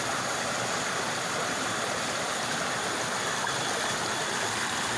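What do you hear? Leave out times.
A small, shallow forest stream running over rocks and spilling down a little cascade: a steady, even rush of water.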